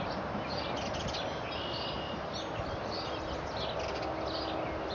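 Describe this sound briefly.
Small birds chirping and singing, many short calls one after another, over a steady rushing background noise.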